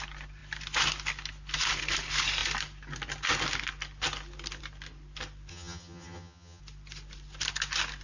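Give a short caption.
Parchment paper crinkling and rustling irregularly under the hands as a sheet of dough with poppy-seed filling is rolled up on it.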